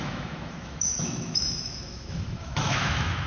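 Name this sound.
volleyball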